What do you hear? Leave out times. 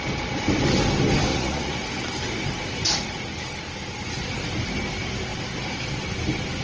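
Passenger train coach running on the rails, heard from inside: a steady rumble of the running gear.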